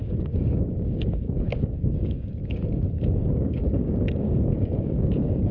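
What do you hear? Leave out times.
Cross-country skis sliding over a thin layer of snow, with a steady rhythm of sharp clicks from the ski poles planting, under a constant low rumble of movement and wind on the camera's microphone.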